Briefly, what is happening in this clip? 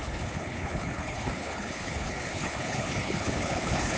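Small ocean waves breaking and washing up on a sandy beach.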